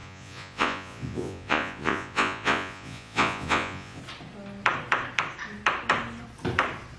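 Pens writing and tapping on paper on wooden school desks: irregular sharp taps, about two a second, with a faint murmur of voices.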